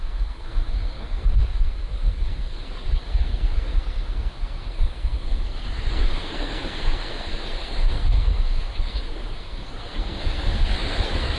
馬祖村, Nangan Township - sound of the waves
sound of the waves